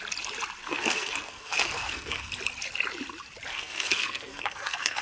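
Shallow river water splashing and trickling as a wading man moves through it and lifts a dripping mesh fishing net out of the water; irregular splashes come and go.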